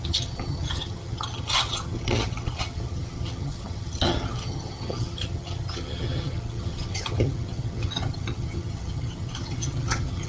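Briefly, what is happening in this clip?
Close-miked chewing of devilled chicken sausage, with many sharp wet mouth clicks and the occasional tap and scrape of a wooden skewer on the plate. A steady low hum runs underneath.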